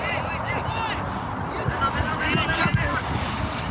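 Distant shouts and calls from players across an open soccer field, over steady outdoor air noise. There are two short thuds about two and a half and three seconds in.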